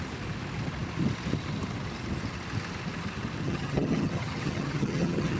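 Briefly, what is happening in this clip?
Vintage tractor engine running steadily as it pulls a plough.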